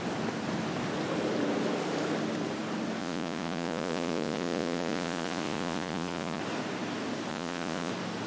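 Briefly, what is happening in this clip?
Outboard motorboat engine running steadily under a constant rush of churning, wave-broken water as boats cross the canal's standing waves.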